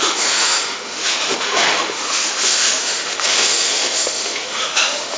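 Clatter of dishes and cutlery over a steady hiss, with a few sharp clinks.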